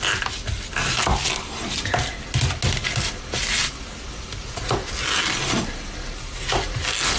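Kitchen knife slicing lengthwise through zucchini on a cutting board: irregular sharp taps and knocks as the blade goes through and meets the board.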